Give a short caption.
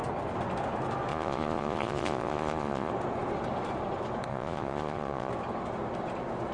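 Interior ride noise of an Alexander Dennis Enviro500 double-decker bus cruising on a highway: a steady drone of the diesel engine and tyres on the road, with faint whines and occasional light rattles.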